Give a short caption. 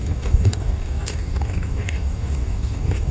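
Close-up chewing and biting on sausages, with scattered short wet clicks and smacks of the mouth. A steady high-pitched whine and a low rumble run underneath.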